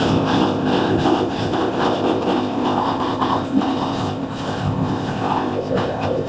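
Engines of several demolition-derby minivans revving hard as they push and ram one another, their pitch rising and falling, with a few sharp knocks of contact mixed in.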